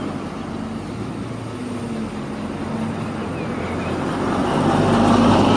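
Street traffic noise, a steady rumble and hiss that swells louder over the last couple of seconds as a vehicle comes close.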